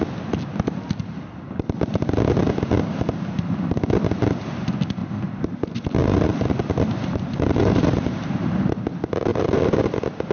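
Fireworks finale barrage: a dense, continuous run of bangs and crackles from aerial shells and low-level bursts, swelling louder every second or two.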